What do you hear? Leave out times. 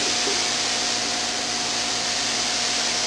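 Steady, loud hiss of a gravity-feed paint spray gun spraying, with a steady hum underneath.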